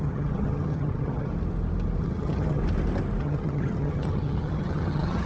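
Car engine running and tyre and road noise heard from inside the cabin: a steady low hum, with a few faint clicks.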